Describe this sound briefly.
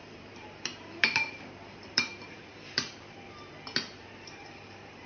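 Metal fork and spoon clinking against a white ceramic plate while a bread roll is turned in beaten egg: about nine light, irregular clinks, some in quick pairs, each ringing briefly.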